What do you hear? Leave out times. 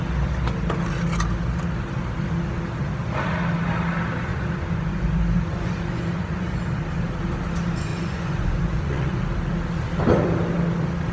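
A steady low mechanical hum, like an engine or machine running, with a few light knocks.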